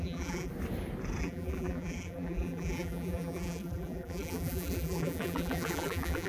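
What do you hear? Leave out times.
Domestic tortoiseshell cat purring steadily while being stroked.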